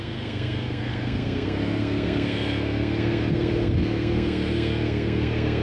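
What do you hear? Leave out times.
ATV engine running steadily and growing slowly louder as the quad approaches across the sand.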